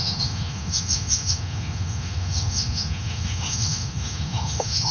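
Insects trilling steadily at a high pitch, with scattered short bird chirps, over a continuous low rumble.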